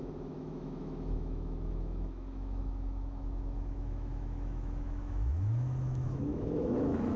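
Chevrolet Corvette C7 Stingray's 6.2-litre V8 and exhaust running steadily at low revs. About five and a half seconds in the revs climb and the car accelerates, getting louder toward the end.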